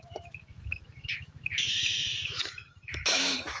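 A cobra hissing defensively as it is handled: one hiss lasting about a second around the middle, then a second, harsher burst of noise shortly before the end.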